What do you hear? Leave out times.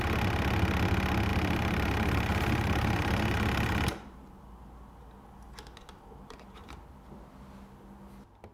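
Waterpik WP-100 Ultra water flosser running: the steady, loud, rapidly pulsing buzz of its pump motor.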